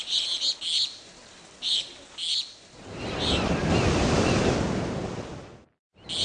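Short high chirps of birds repeating, then a wave washing in as a rushing swell that rises and fades. The sound cuts off abruptly about six seconds in and comes back with the chirps.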